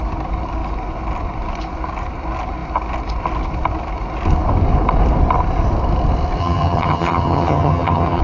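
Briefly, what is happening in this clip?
Recumbent trike rolling along a paved path.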